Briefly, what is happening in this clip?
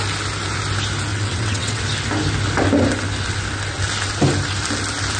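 Pork pieces sizzling as they fry in a non-stick pan, a steady hiss throughout. A few sharp clicks of metal tongs against the pan break in as the meat is turned.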